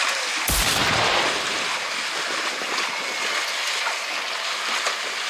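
Steady wind and sea noise on an open fishing boat, with one sudden loud burst of noise about a second in that fades away quickly.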